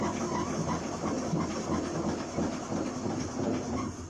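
The steamship's steam machinery running, with a rhythmic hissing and clattering that stops sharply near the end.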